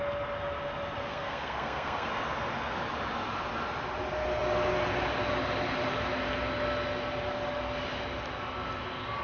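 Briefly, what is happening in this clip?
Airbus A320neo taxiing on its Pratt & Whitney PW1100G geared turbofans.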